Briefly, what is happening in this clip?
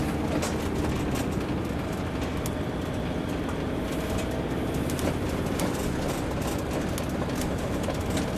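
Motorhome being driven, heard from inside the cab: a steady mix of engine and tyre noise from the road, with small clicks and rattles throughout.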